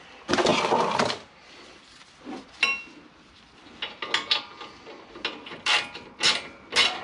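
Metal hand tools being handled while refitting a brake caliper. A rattling burst comes about half a second in, then a single ringing metal clink near three seconds. After that comes a run of short clicking scrapes about twice a second.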